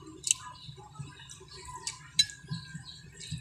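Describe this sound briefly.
Mukbang eating sounds: chewing, lip smacks and irregular sharp mouth clicks as two people eat with their hands, over a low hum.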